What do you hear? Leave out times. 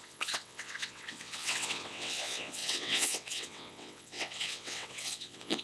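Crunching bites and chewing of a breaded fried chicken strip close to the microphone, many small crackles, with the crinkle of a paper seasoning packet being handled.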